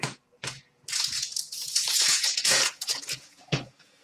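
Trading cards handled by hand: two light taps, then about two seconds of continuous rustling as cards slide against each other, and another tap near the end.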